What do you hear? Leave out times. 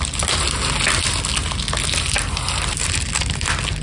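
Plastic bubble wrap crinkling and crackling as crystals are wrapped by hand, in many small, uneven crackles.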